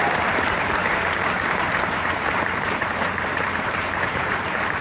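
Audience applauding, a dense patter of clapping that slowly dies down.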